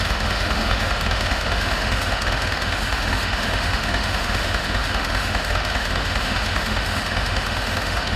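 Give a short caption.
Ursus C-330 tractor's small two-cylinder diesel running steadily, a rapid even low chugging, while it powers a bale wrapper turning a round bale in film.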